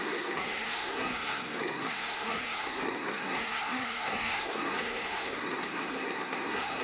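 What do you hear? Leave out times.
O.S. Speed glow-fuel two-stroke engine in a Hobao Hyper RC buggy running on a stand, a loud continuous buzz whose pitch wavers up and down throughout.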